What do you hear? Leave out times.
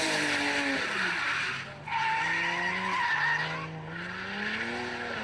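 Drift car's engine revving up and down through a slide while the rear tyres screech on the track, the rear tyre worn through to its steel cords.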